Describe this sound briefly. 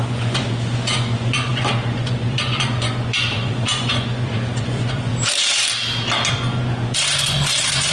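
Handheld power tool working in bursts.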